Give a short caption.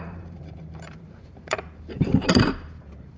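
Metal parts of an old electric motor's end housing rattling and clinking as they are handled and worked on with tools, with two loud knocks of metal on a wooden bench.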